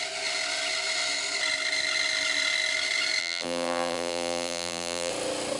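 A bandsaw running and cutting through a thick segmented wenge ring glued to a maple board. About three and a half seconds in it cuts abruptly to a disc sander running as the ring's edge is sanded against the disc.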